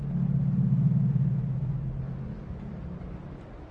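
A low droning tone made of a few steady pitches swells in at the start, peaks about a second in and fades away over the next couple of seconds, over a faint hiss.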